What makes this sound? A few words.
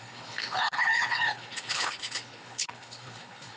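chicken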